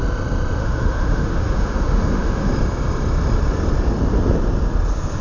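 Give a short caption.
Honda CRF300 dirt bike's single-cylinder engine running at a steady pace while riding, with heavy wind noise on the microphone.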